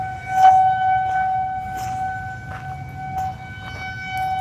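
Outdoor tornado warning siren sounding one steady tone that swells and fades a little, with a low rush of noise beneath it, a sign that a tornado warning is in effect. A single sharp knock comes about a second in.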